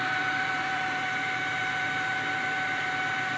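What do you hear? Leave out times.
Electric inline duct fan of a homemade ice-chest air conditioner running.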